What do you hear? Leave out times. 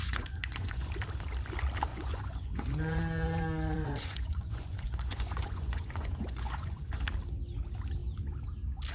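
Water trickling and splashing, with scattered sharp clicks and knocks over a low steady rumble.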